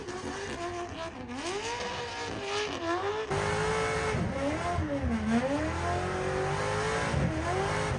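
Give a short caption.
Drift car's engine revving up and down over and over as the car slides.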